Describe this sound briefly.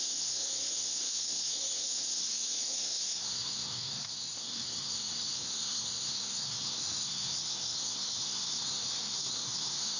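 Steady, loud, high-pitched insect chorus, an unbroken hiss with no pauses.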